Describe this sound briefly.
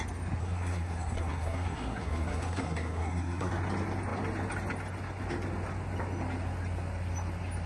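Heavy earthmoving machine's diesel engine running with a steady low drone that dips briefly a few times.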